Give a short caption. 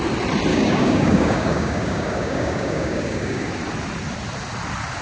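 Ocean surf.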